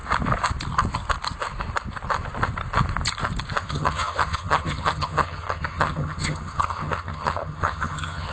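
Close-miked chewing of a mouthful of white sesame seeds with passion fruit pulp: dense, irregular crunching clicks, several a second.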